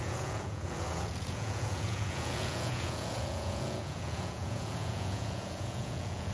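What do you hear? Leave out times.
Engines of several full-size demolition derby trucks and SUVs running and revving together, their pitch repeatedly rising and falling as they rev.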